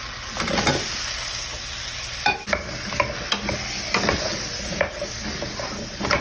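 Ash gourd cubes being tipped into a hot stainless steel pot of sautéed spices and stirred with a wooden spatula: a steady sizzle, with a run of sharp knocks of the spatula against the pot from about two and a half seconds in.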